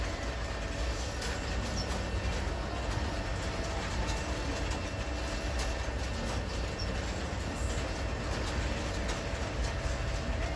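Freight train of gondola cars rolling past: a steady low rumble of steel wheels on rail, with scattered short clicks.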